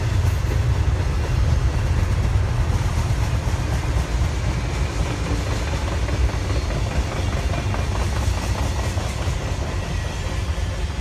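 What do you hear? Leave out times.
Double-stack intermodal freight cars rolling past: a steady low rumble of steel wheels on rail, with clickety-clack over the rail joints.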